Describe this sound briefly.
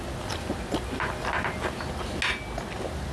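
Close-miked eating sounds: scattered wet clicks and crackles of chewing, and a fork tapping against a sauce dish.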